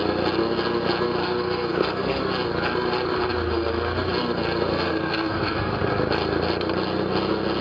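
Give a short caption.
ATV engine running under way, its pitch rising and falling several times as the throttle opens and closes.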